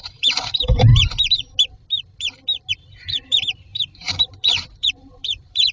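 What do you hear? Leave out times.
Newly hatched common myna chicks peeping in a wooden nest box.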